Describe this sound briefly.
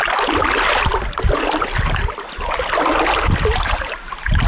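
Shallow lake water sloshing and lapping right against the microphone, in uneven surges with low thuds.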